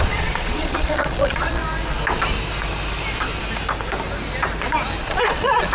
Soundscapes > Urban
20251024 ParcCanBatllo Humans Voices PingPong Energetic
Energetic, Humans, PingPong, Voices